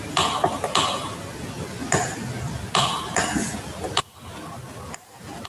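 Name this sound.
clicks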